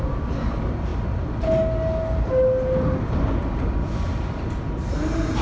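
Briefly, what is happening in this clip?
New York City subway train standing at the platform with a steady low rumble.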